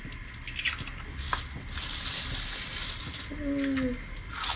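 Light taps and clicks of eggs being handled at the stove, with a soft watery hiss about halfway through. A brief hummed voice note comes near the end.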